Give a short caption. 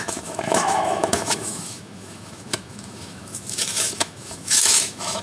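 Paper and card handling: a folded paper sleeve rustling and scraping as brand-new collector cards, stuck together, are worked out of it and prised apart.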